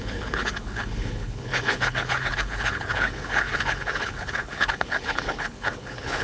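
A coin scratching the coating off a paper scratch-off lottery ticket: quick, repeated scraping strokes.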